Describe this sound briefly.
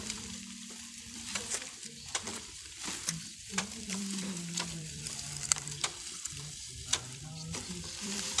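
Machetes chopping into stacked sugarcane stalks.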